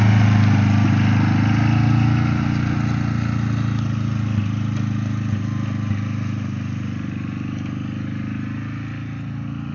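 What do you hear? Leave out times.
Side-by-side UTV engine accelerating away and driving off, its steady running sound fading as it moves into the distance.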